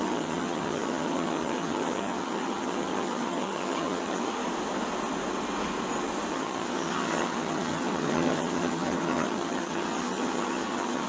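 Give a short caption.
Keio 7000 series electric commuter train with field-chopper control, running at speed between stations: a steady rumble of wheels on rail and traction-motor hum heard from inside the car, with a few brief knocks over rail joints. It is a low-fidelity flip-phone recording, dull and muffled.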